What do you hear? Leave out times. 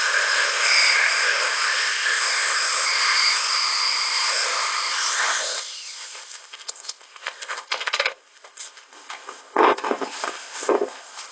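Electric drill in a portable drill guide stand boring holes into wood.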